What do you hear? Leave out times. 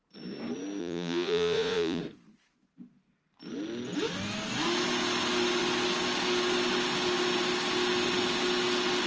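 Parkside cordless angle drill running free with no load, fairly quiet.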